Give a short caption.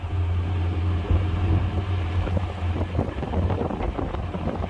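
X-Pro Tahiti 150 scooter's 150cc engine running under way as the scooter speeds up, with wind buffeting the microphone. The engine eases off briefly.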